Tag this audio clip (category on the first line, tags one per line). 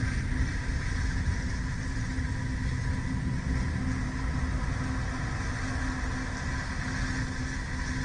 Soundscapes > Nature
raspberry-pi
nature
natural-soundscape
modified-soundscape
artistic-intervention
alice-holt-forest
data-to-sound
field-recording
phenological-recording
weather-data
Dendrophone
sound-installation
soundscape